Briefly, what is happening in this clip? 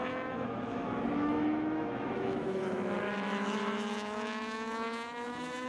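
BMW 3.0 CSL (E9) race cars' straight-six engines under hard acceleration as they pass one after another.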